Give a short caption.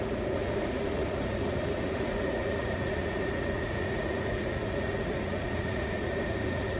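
A 1400-watt electric water blaster running, its jet driving a turbine and axial flux generator at full speed: a steady hiss and hum with a high whine.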